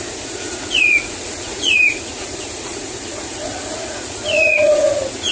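A bird's short, falling chirps repeated about five times at uneven gaps, with a lower drawn-out note about four and a half seconds in, over faint outdoor background.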